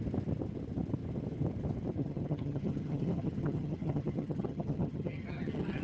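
A steady low rumbling noise with a rough, crackly texture fills the recording, with no break or change. A man's voice starts near the end.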